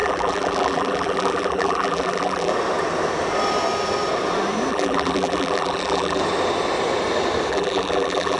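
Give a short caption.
1/14-scale RC construction models running, with electric motors and gears whining over a steady mechanical drone. The whines rise and fall as the machines move.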